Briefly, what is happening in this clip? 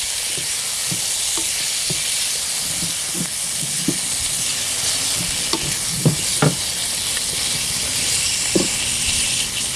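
Sliced onion and tomato wedges sizzling in hot oil in a wok, a steady hiss, while a slotted spatula stirs them and now and then knocks and scrapes against the pan.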